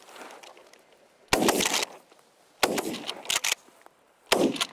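Dry grass and brush crackling and crunching close by as a boot and leg shift through it, in three loud bursts of rapid crackles.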